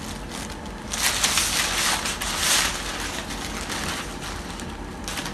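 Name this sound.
wrapper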